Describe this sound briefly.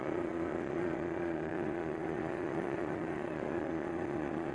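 ATV engine running steadily while riding at trail speed, its note drifting only slightly up and down.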